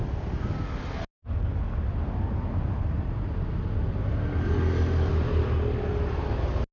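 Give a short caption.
Street traffic noise: a steady rumble of passing road vehicles.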